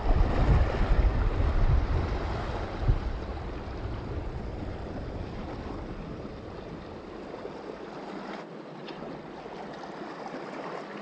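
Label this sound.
wind and surf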